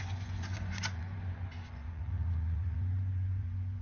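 A steady low hum throughout, getting louder about halfway through. Over it come a sharp click at the start and a few faint light ticks in the first second, like small handling noises.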